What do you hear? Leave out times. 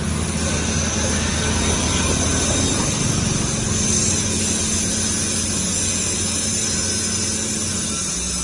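Caterpillar 320C excavator's six-cylinder diesel engine running steadily while it digs.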